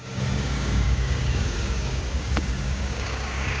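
Steady low rumble of street traffic, with a single sharp click about two and a half seconds in; a man's voice starts right at the end.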